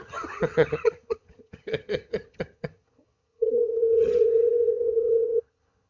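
Telephone ringback tone on an outgoing call: one steady two-second ring over the line, after a few seconds of low voices.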